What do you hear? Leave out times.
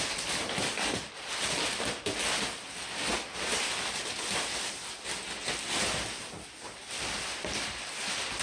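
Plastic packaging wrap crinkling and tearing as it is pulled off a rolled, compressed foam mattress: an irregular run of crackles and rustles with a few short pauses.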